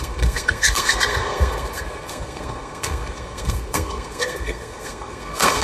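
Badminton rally: rackets striking a shuttlecock in an irregular exchange of sharp hits, with a few short squeaks of shoes on the court mat. The loudest, hardest hit comes about a second before the end.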